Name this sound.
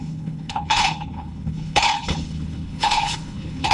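metal percussion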